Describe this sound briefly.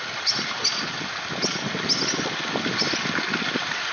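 Steady rush of flowing water.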